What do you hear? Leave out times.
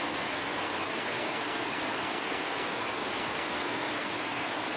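Torrential rain pouring steadily onto paved and muddy ground and standing water, a dense unbroken wash of noise.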